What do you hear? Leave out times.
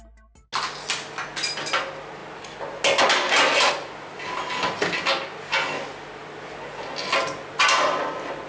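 Heavy industrial sewing machine clutch motor being handled and shifted off its mount on a tiled floor.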